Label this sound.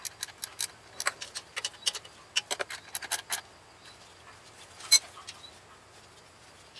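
wiring handling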